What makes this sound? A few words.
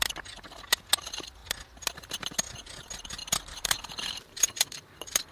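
angle grinder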